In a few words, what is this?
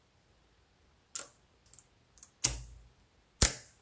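magnetic balls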